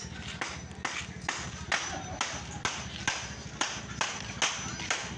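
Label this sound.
hammer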